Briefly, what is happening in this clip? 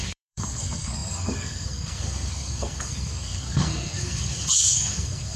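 Outdoor ambience: a steady high insect drone with scattered short chirps over a low rumble.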